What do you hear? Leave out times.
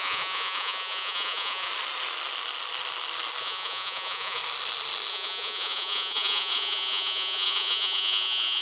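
An electric power tool running steadily at high speed.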